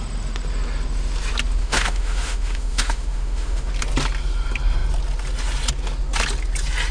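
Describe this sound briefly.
Bare hands scraping and digging into wet, muddy privy soil, with irregular scrapes and crumbling dirt, over a low steady hum.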